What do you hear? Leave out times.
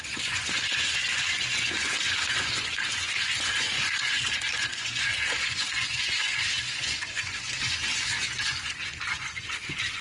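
A wet nylon ring net is handled and shaken over a bowl as the catch of crabs and small fish is freed into it, giving a steady scatter of small patters and clicks.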